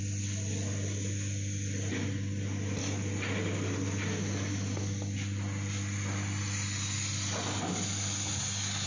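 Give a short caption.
Hot air rework gun blowing on a motherboard to desolder a small 8-pin IC.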